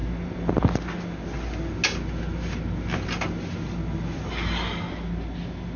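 Steady low rumble of an M7 railcar running, with a few sharp clicks and knocks and a short rustle about four and a half seconds in as toilet paper is handled and dropped into the toilet bowl.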